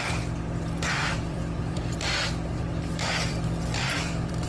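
Immersion blender pulsing through a pan of cooked ground beef, giving squelching, scraping bursts about once a second as the blade head is pushed down into the meat, over a steady low motor hum.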